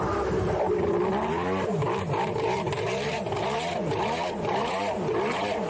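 Kawasaki 1100cc two-stroke engine in a stand-up jet ski running hard and loud under acceleration. From about one and a half seconds in, its pitch rises and falls again and again, about twice a second.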